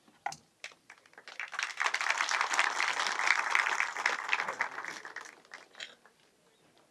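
Audience applauding: a few scattered claps, then applause swelling about one and a half seconds in and dying away about six seconds in.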